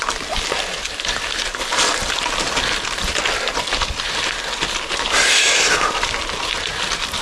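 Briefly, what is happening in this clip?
Bicycle tyres crunching and crackling over loose gravel.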